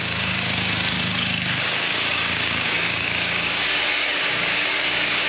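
Electric breaker hammering steadily into the old concrete footing of a fence post, breaking it out.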